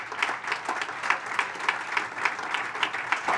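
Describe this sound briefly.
Audience applauding.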